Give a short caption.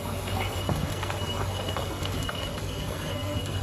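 Thick fish curry bubbling at a steady boil in a large aluminium pot, with many small pops of bursting bubbles.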